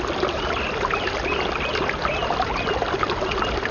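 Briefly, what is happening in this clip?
Stream running steadily over rocks in a small cascade: a continuous rushing and trickling of water.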